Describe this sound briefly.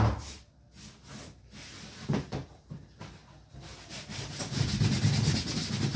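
Fabric trolley suitcases being handled, with scattered knocks and thumps.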